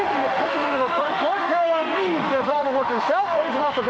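A man's voice talking throughout: live basketball play-by-play commentary.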